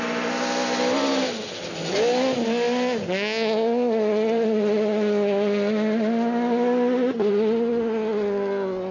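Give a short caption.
Several rally cars passing one after another on a gravel stage, their engines revving hard, the pitch rising and falling with throttle and gear changes.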